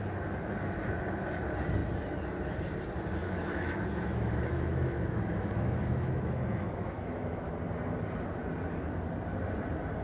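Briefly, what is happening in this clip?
Steady vehicle noise with a low engine hum that shifts slowly in pitch and a faint high tone running over it.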